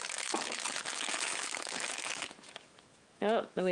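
Black plastic blind-bag wrapper crinkling for about two and a half seconds as it is pulled off a small vinyl figure.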